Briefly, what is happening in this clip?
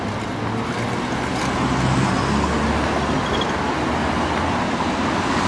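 Road traffic going by.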